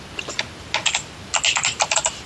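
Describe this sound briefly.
Computer keyboard typing in quick bursts of keystrokes.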